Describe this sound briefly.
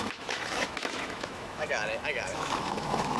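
Skateboard rolling, grinding and sliding along a concrete ledge, with repeated sharp clacks of the board popping and landing.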